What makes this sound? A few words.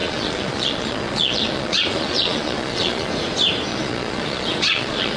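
bird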